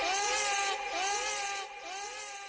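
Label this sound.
voice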